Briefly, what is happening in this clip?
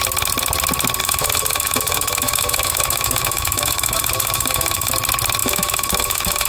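Miniature model diesel water pumps running steadily: an even, fast buzzing whir with a constant high whine that holds without change.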